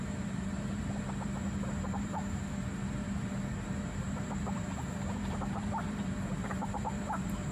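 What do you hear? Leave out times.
White-breasted waterhen calling.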